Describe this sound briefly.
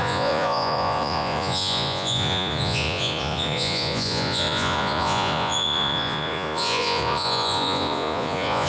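Indoor basketball game: a basketball bouncing on a hardwood court, with sneakers squeaking and players' voices echoing around a large sports hall.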